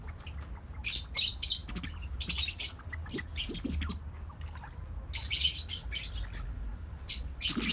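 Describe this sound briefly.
Mandarin ducks calling: about five bouts of short, high-pitched squeaky calls over a low steady hum.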